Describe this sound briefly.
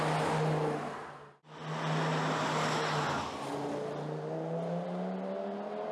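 2012 Audi TT RS coupe's turbocharged 2.5-litre inline-five engine and exhaust under hard driving: the engine note climbs as it accelerates, drops back, and climbs again through the gears. It comes in several separate passes, each cut off abruptly.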